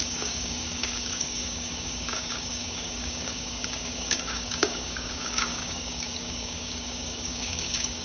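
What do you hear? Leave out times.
A pot of water at a rolling boil, bubbling steadily, while handfuls of drained soaked rice are dropped into it with soft pattering splashes and a few light clicks. A steady low hum runs underneath.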